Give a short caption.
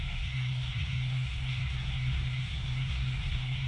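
Single-engine light aircraft's piston engine and propeller running steadily in flight: a constant low drone with a steady hiss over it.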